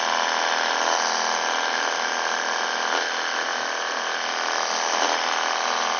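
Cordless 48V battery pressure washer running steadily: its electric pump motor gives a steady buzzing whine, over the hiss of shampoo foam spraying from the foam-bottle attachment. It is a low-pressure washer, which the owner reckons gives only about 20–30 PSI.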